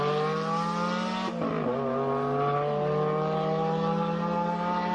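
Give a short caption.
A car engine accelerating hard.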